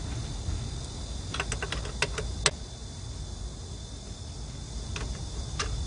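A few light metallic clicks and clinks, bunched about one and a half to two and a half seconds in, as a highway foot peg and its clamp are handled and fitted onto a motorcycle's tubular engine guard with a hex key. Between them, only a steady faint background hiss.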